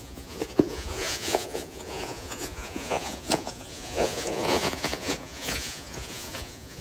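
A foot being worked into a stiff leather wingtip oxford with a shoehorn. Soft rustling and scraping of leather and sock, with a few small knocks and clicks scattered through.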